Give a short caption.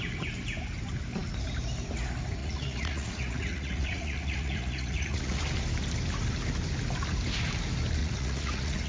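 Water in a small creek trickling steadily.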